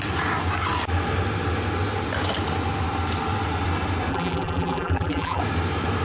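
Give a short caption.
Spatula and bowl clinking and scraping against a steel pan a few times as pieces of besan chilla are tipped into bubbling gravy, over gravy sizzling and a steady low hum.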